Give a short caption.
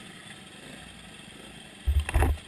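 A pack of motorcycles idling together, a steady engine drone. Three loud sharp thumps break through it.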